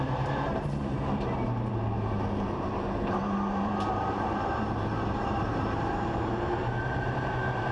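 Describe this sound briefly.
Volvo 240 Turbo's turbocharged four-cylinder engine heard from inside the cabin at racing speed, its pitch repeatedly climbing and dropping back as the car accelerates hard along the circuit.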